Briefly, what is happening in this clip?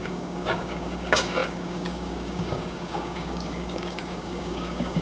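A metal measuring cup scooping flour and tipping it into a glass mixing bowl.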